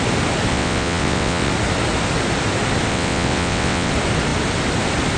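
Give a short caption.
The Presque Isle River pouring over rock ledges in small falls and rapids: a steady, even rush of water.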